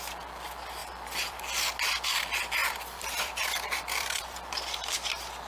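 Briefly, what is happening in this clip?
Sheets of black construction paper rustling and scraping on a tabletop as they are handled and cut with scissors, in many short irregular bursts.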